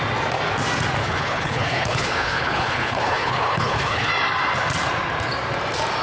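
A volleyball struck back and forth in a passing drill, with forearm passes and overhead sets, giving a sharp hit about once a second over the steady noise of a busy gym.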